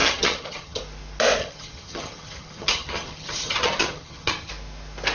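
Paper rustling and crinkling in a series of short bursts as a folded sheet is taken out and opened, with one sharp click about one and a half seconds in.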